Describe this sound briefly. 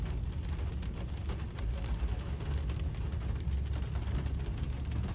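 Raindrops ticking on the windshield and roof of a Toyota Corolla GLi 1.3, heard from inside the cabin over the steady low hum of its idling four-cylinder engine.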